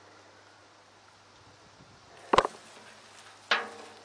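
Hands working through potting soil in a wheelbarrow, a faint rustle over a low hum, with one sharp knock about two and a half seconds in and a short pitched sound, like a voice, near the end.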